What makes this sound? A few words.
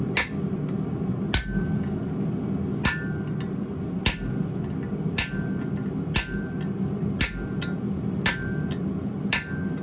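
blacksmith hammer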